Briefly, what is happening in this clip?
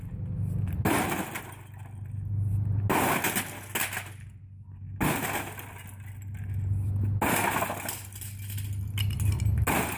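An Epson WorkForce 7620 inkjet printer being smashed apart with a long-handled hammer.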